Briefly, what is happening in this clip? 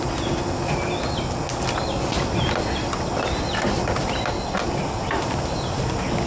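Irregular knocks and scuffs of shoes on a homemade wooden ladder screwed to a tree as someone climbs it, over a steady outdoor hiss with a few faint bird chirps.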